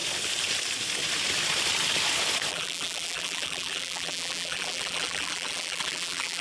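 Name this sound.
pouring water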